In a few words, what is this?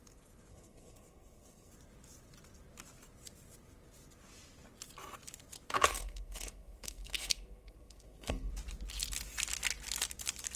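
card pack wrapper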